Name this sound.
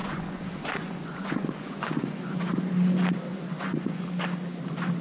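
footsteps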